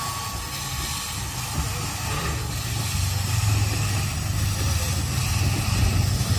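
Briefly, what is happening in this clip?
Climax geared steam locomotive standing with steam hissing out around its cylinders.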